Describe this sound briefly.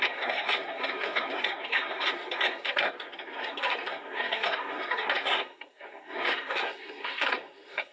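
Wooden workbench's front vise being worked.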